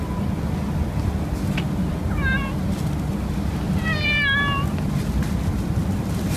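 Fluffy long-haired ginger cat meowing twice: a short meow about two seconds in, then a longer, louder meow about a second and a half later.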